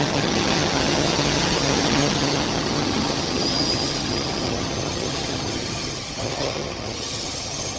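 JR Kyushu 811 series electric train, two sets coupled, pulling out and running away along the rails, its wheel and running noise fading steadily as it draws off.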